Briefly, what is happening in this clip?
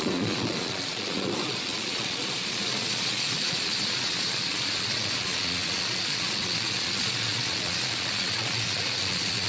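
Severe storm: heavy rain and strong wind make a loud, steady rushing.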